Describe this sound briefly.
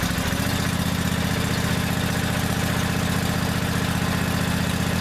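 Husqvarna YTH2148 riding mower engine running steadily just after being started. It is freshly filled with new oil and being run briefly to draw the oil through and check for leaks.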